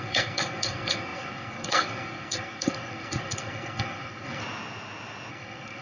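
Oracle cards being shuffled and handled: a series of light, irregular clicks and taps, with one louder snap about two seconds in, dying away after about four seconds.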